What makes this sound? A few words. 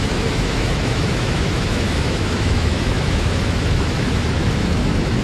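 wind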